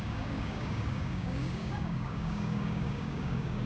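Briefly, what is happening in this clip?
Steady low rumble of road traffic, with faint voices in the background.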